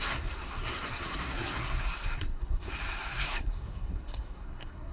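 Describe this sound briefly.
Power drill with a hex bit tightening the bolt of a bar-end mirror into a scooter handlebar.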